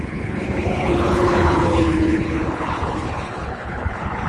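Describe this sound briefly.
Highway traffic passing.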